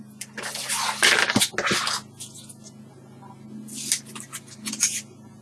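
Crackling and rustling of paper and card in two short spells, the sharpest crackle about one and a half seconds in: backing being peeled from an adhesive construction strip and grey chipboard pieces being handled.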